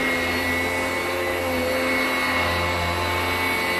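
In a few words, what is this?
vacuum cleaner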